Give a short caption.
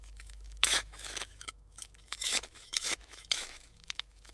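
Hand trowel digging.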